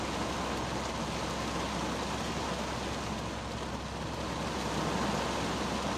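Steady rain on the roof and windscreen of a 2010 Kia Cerato, heard from inside the cabin as an even hiss of drops.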